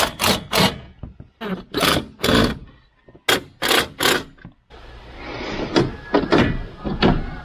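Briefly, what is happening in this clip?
Hands-on work fitting a solar panel into its mounting frame.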